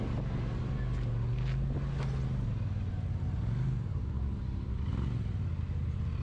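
Side-by-side UTV engine running steadily at low revs while the machine crawls over rock.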